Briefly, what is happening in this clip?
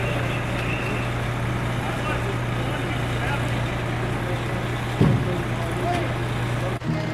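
Fire truck's diesel engine idling at the curb, a steady low drone, with indistinct voices of the crew in the background.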